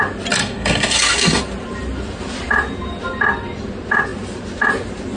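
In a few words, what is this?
slot machine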